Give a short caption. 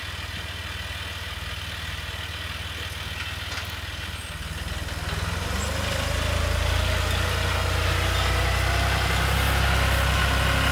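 Farm tractor engine idling steadily.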